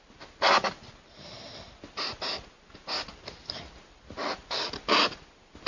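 Pen strokes on paper: a series of short separate scratches, about eight of them at an uneven pace, as block capital letters are written out.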